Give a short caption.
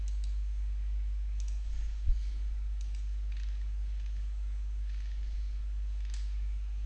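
Scattered clicks and taps of a computer keyboard and mouse.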